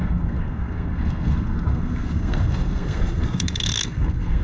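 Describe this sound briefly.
Wind buffeting the microphone aboard a small gaff-rigged sailing boat as she tacks.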